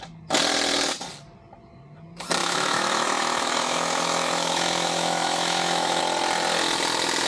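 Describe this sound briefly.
A handheld power tool running in three bursts.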